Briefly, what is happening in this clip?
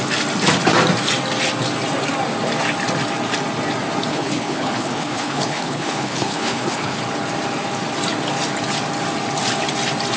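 Tap water running steadily from a flexible sink hose onto a skinned sea snake on a cutting board as it is rinsed, over a steady hum.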